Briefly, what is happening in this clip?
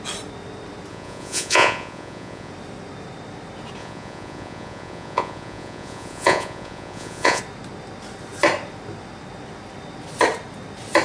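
Chef's knife cutting a carrot on a wooden cutting board.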